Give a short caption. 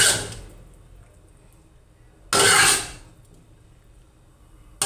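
A spatula scraping the inside of a metal wok as cooked food is scooped out, in four short scrapes.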